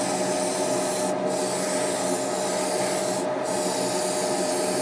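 Airbrush hissing steadily at a surfacer-coated plastic spoon, the hiss cutting out briefly twice, with a steady hum underneath.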